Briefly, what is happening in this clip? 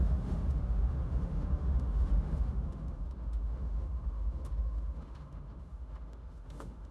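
A 4WD driving on a rough dirt road, heard from inside the cabin: a steady low rumble of engine and tyres, with scattered rattles and knocks from the bumpy track.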